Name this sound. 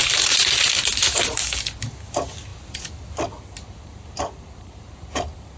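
clock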